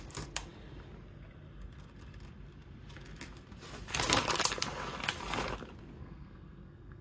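Plastic bag of grated cheese crinkling and rustling as a hand reaches in for cheese, briefly near the start and again, louder, for about two seconds from three and a half seconds in.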